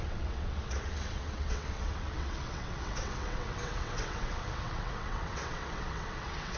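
A rail car running on its track: a steady, deep rumble with irregular sharp clicks and clanks about once a second.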